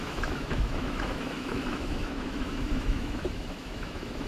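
Yeti SB140 full-suspension mountain bike ridden along dirt singletrack: steady tyre roll and wind rumble on the camera microphone, with scattered clicks and knocks from the chain and frame over the trail surface.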